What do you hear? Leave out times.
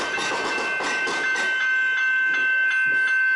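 Electric suburban train rolling past a level crossing, its wheels clattering over the rail joints, while the crossing's warning bell rings.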